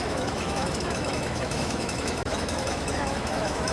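Footsteps of a large pack of marathon runners on asphalt, a steady mass of footfalls, with indistinct voices from runners and spectators mixed in.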